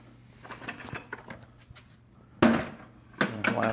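A plastic bucket full of cast lead ingots is lifted off a bathroom scale and set down on brick pavers, with small clicks, then a loud clatter of ingots and bucket about two-thirds of the way through and another just before the end.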